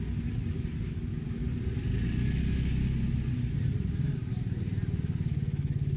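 A motor vehicle engine running close by, with a rapid low pulsing that grows louder over the last two seconds.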